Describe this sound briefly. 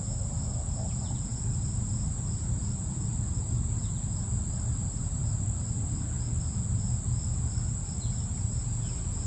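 Insects chirring steadily, a continuous high-pitched trill with a faint fast pulse in it, over a low steady rumble.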